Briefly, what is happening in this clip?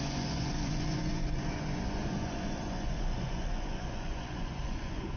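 Car driving at road speed, heard from inside the cabin: steady engine and tyre rumble.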